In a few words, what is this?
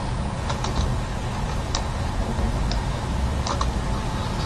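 computer keyboard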